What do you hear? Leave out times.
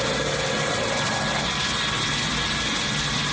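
Toilet-roll cutting machine running.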